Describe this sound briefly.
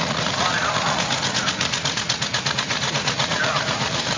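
A vehicle engine idling steadily with a low, even hum.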